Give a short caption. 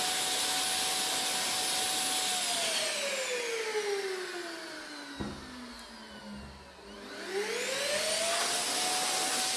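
Wagner FinishControl 5500 XVLP paint sprayer's turbine running and blowing air only, with the paint cup empty; it sounds like a vacuum cleaner.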